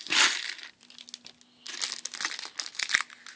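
Stiff plastic crinkling and crackling with a couple of sharp clicks as a plastic Lego Pick-a-Brick cup full of bricks is handled and its snap-on lid worked open.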